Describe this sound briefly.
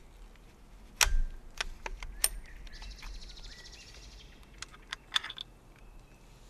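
Outdoor ambience: a series of sharp clicks and knocks.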